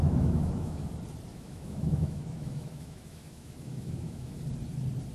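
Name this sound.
thunder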